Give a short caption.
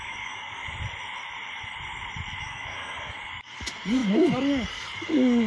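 Steady chorus of night insects, several high-pitched shrill tones held without a break.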